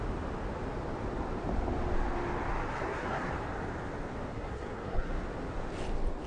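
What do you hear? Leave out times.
Blizzard wind buffeting the microphone.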